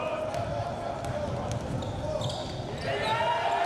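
Basketball dribbled on a hardwood court, repeated bounces, with voices in the gym over it that get louder near the end.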